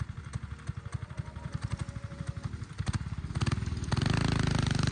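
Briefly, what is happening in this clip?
Small single-cylinder go-kart engine running as the kart pulls away across grass.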